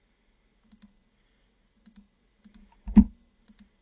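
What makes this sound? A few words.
computer mouse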